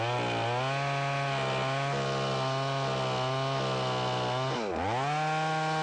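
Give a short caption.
Two-stroke chainsaw making the back cut through a standing tree, its engine revving up and down over and over as the throttle is worked.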